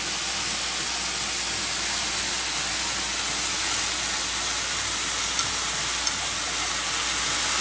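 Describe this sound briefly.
Food sizzling steadily in a nonstick frying pan as it is stirred with chopsticks, with a few light clicks of the chopsticks against the pan.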